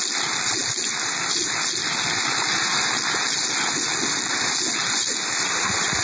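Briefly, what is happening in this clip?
Garden hose spray nozzle jetting water onto grass, splashing and spattering steadily as a dog snaps at the stream.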